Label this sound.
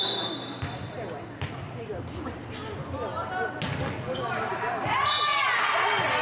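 whistle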